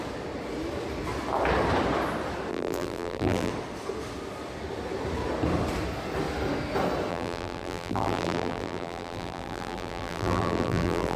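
Bowling balls rolling down the lanes with a steady rumble, and pins crashing as they are struck, several times over, amid the din of a busy bowling alley.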